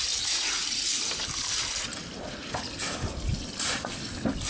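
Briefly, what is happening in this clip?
Water from a garden hose running and splashing into a metal pot of rice as it is rinsed by hand, with scattered clicks and knocks against the pot.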